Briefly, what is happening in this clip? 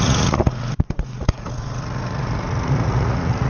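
Ride-on lawn mower's small engine running steadily and loud just after being started.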